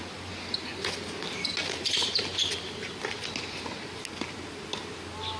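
Tennis balls knocking on a hard court: scattered sharp bounces and racket hits, clustered about two seconds in, over a steady low hum.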